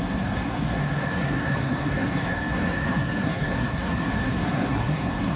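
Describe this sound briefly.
Heard from inside the cab: a vehicle engine running steadily under load while a front-mounted snow blower throws snow, with a steady high whine over the engine's low running.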